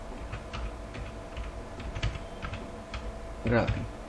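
Computer keyboard typing: a faint string of separate keystrokes as a word is typed, over a low steady hum.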